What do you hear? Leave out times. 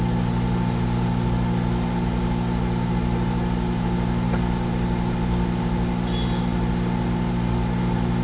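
Microwave oven running.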